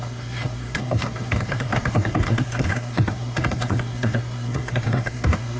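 Typing on a computer keyboard: a run of quick, irregular key clicks starting about a second in and stopping shortly before the end, over a steady low hum.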